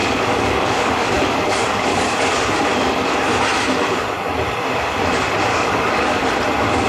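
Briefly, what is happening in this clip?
JNR 50-series passenger coach running along the track: a steady wheel-on-rail rumble with repeated clickety-clack beats as the wheels cross rail joints.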